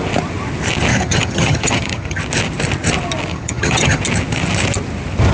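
Hog plums being peeled against the edge of a boti, a fixed curved blade: a run of short irregular scraping clicks and ticks, the sharpest about four and a half seconds in. A low steady rumble comes in near the end.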